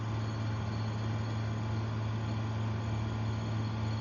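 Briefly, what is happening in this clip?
Beckman Coulter Avanti refrigerated centrifuge humming steadily as its rotor starts spinning up from rest after being started.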